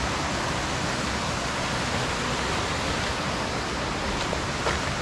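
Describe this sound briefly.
Mountain stream rushing with a steady, even noise of running water.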